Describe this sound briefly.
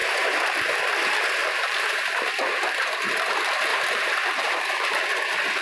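Hailstorm: hail and rain falling in a dense, steady patter.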